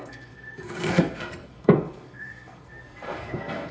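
Kitchen knife slicing vegetables on a wooden cutting board: a few irregular sharp knocks of the blade against the board, with softer cuts between.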